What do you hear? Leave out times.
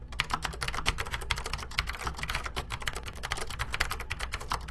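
Fast, continuous touch-typing on an NEC APC 102 keyboard with NEC Blue Oval mechanical switches: a rapid stream of clicky keystrokes, similar to Cherry MX Blue switches, broken by brief pauses several times.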